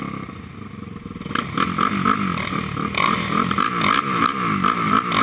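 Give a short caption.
Yamaha quad's engine running unevenly at low revs alongside other off-road engines close by.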